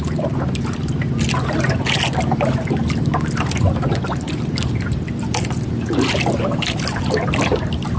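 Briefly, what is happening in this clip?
Small waves lapping and splashing against the hull and outrigger of a small outrigger canoe drifting at sea, in many short irregular slaps and trickles. A steady low hum runs underneath.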